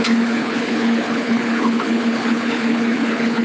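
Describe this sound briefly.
Steady drone of commercial kitchen machinery, with a constant low hum under a rushing noise.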